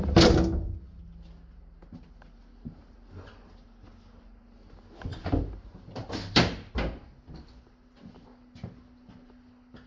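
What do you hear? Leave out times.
A train carriage's exterior door being pulled shut and latched by its handle.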